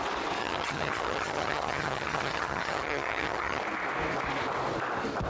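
Audience applauding in a large hall, steady clapping with some voices mixed in, dying away at the end.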